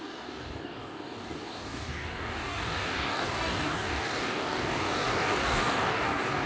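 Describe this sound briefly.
Steady hissing roar from a line of standing steam and diesel locomotives: steam escaping from the leading steam engine, with diesel engines running underneath.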